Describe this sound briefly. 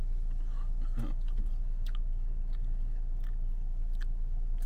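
Steady low rumble of a car's engine and road noise heard from inside the cabin, with a few short clicks scattered through it.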